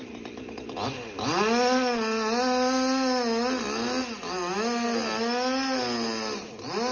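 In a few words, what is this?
chainsaw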